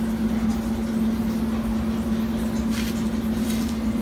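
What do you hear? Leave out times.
A freshly laced bicycle wheel on a Shimano Alfine 8 internal-gear hub spinning in a truing stand, with a few faint, irregular ticks over a steady low hum.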